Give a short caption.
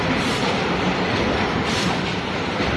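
Automatic tin can making line running: steady machine noise from the conveyors and forming machines.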